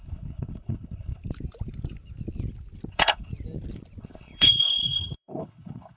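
Wind rumbling on the microphone, a sharp click about three seconds in, then a loud ringing ding, the loudest sound, that stops abruptly under a second later.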